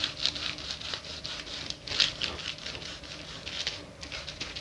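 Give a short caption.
Marker being wiped off a plastic sheet pinned to a wall: faint, irregular rubbing strokes.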